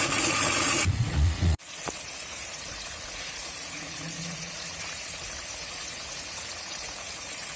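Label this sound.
spice grinder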